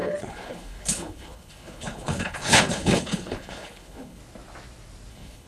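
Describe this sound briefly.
Handling noise: scattered small clicks and knocks.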